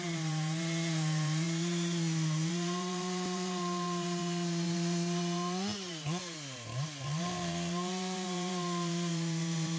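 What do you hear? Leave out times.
Large Stihl two-stroke chainsaw, running on 93-octane pump gas mixed with Motul 800 oil, cutting through a thick wooden block at full throttle. It holds a steady pitch under load through three long cuts, and the revs climb sharply as each cut frees the chain, with quick throttle blips between cuts.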